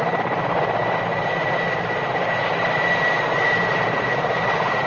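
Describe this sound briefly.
Mil Mi-8-type transport helicopter running on the ground, a steady dense engine and rotor noise with a high turbine whine.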